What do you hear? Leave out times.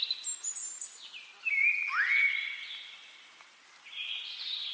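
Birds chirping and whistling in short bursts of varied calls, some sweeping down in pitch, with brief gaps between the groups. Nothing else is heard underneath.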